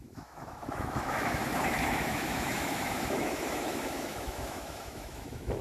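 Ocean surf breaking and washing up a sandy beach: a hissing wash swells about half a second in and slowly fades, with wind buffeting the microphone throughout.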